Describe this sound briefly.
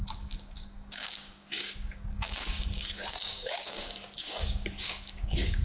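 Crinkly plastic wrapper of an Apollo chocolate wafer being handled and torn open, close to the microphone.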